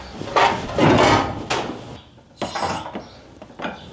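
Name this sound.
engine hoist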